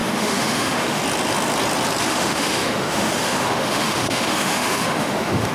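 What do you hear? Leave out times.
Steady low background hiss of ambient noise that swells and fades a little.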